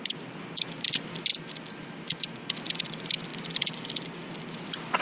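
Plastic 15 puzzle clicking as it is handled: a scatter of short, sharp, irregular clicks and small rattles, some in quick little clusters.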